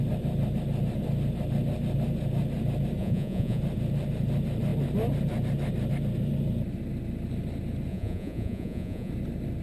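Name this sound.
motor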